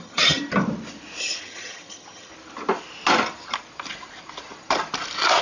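Scattered metal clinks and light knocks from a pin being worked into the holes of a lawn tractor's steel plow mount bracket, the loudest near the end.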